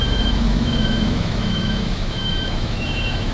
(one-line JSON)
{"title": "Xianfu Rd., Taoyuan Dist., Taoyuan City - In front of the convenience store", "date": "2016-10-12 13:02:00", "description": "In front of the convenience store, Pedestrian footsteps, Woodworking construction sound, Traffic sound", "latitude": "24.99", "longitude": "121.30", "altitude": "111", "timezone": "Asia/Taipei"}